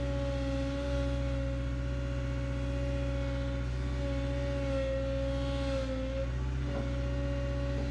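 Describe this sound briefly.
Caterpillar 317 hydraulic excavator's diesel engine running steadily as the machine works slowly.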